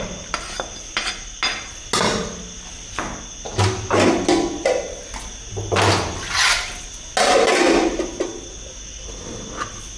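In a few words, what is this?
pots and pans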